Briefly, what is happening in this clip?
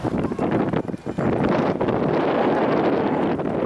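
Wind buffeting the camera's microphone.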